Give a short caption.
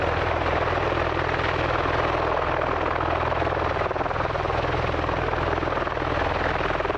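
MV-22 Osprey tiltrotor running its twin turboshaft engines and proprotors: a loud, steady roar over a deep, even rotor hum.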